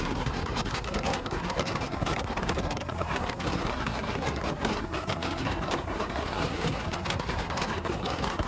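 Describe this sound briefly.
Aeronca Chief light plane's piston engine and propeller running steadily as the plane taxis, with wind noise rushing across the fuselage-mounted camera's microphone.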